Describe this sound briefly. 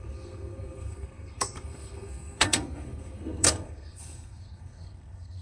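Iron tongs clinking against the metal top of a samovar as a burning coal is dropped into its chimney.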